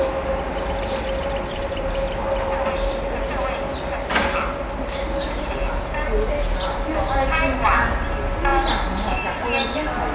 Zhongzhou Station - Waiting
in the Platform, Station broadcast messages, Train traveling through, Construction noise, Sony ECM-MS907, Sony Hi-MD MZ-RH1
台南市 (Tainan City), 中華民國, 29 March 2012